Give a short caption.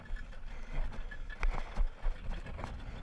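Wind buffeting the microphone and water splashing against a small open boat trolling under a Yamaha outboard motor, with a few sharp knocks along the way.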